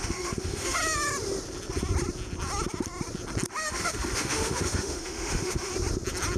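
Two-stroke dirt bike engine running under load over rough ground, its revs rising sharply about half a second in and again near three and a half seconds in. Wind buffeting and bumps on the microphone knock throughout.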